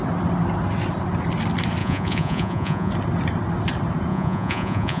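Several cats crunching dry kibble, a quick, irregular run of small crisp clicks, over a steady low hum.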